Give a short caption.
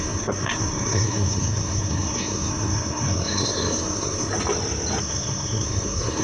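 Steady high-pitched chirring of insects.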